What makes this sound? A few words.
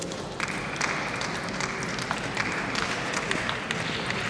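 applause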